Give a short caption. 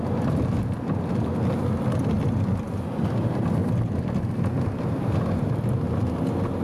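Car driving on the road, heard from inside the cabin: a steady rumble of engine and tyres, with a faint engine tone that rises and falls a little.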